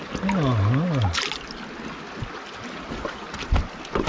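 Shallow seawater trickling and lapping around rocks in a tide pool. A man's short wordless hum rises and falls twice about a second in, and a few sharp knocks come near the end, the loudest of the sounds.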